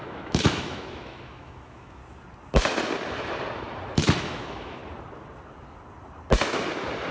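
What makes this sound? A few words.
firework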